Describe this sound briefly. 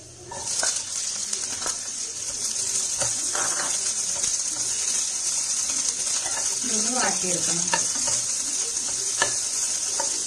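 Food frying in hot oil in a pan.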